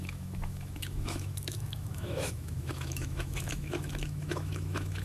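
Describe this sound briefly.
Close-miked chewing and crunching of a mouthful of fried rice with shrimp and scallops: dense, irregular wet clicks and crackles, with a plastic fork picking at food on a plate.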